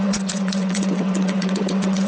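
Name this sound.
slime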